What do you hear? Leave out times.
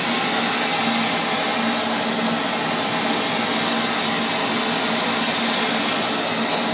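Robot vacuum cleaner running on a tiled floor: a steady motor and fan whine with the hiss of suction, even in level throughout.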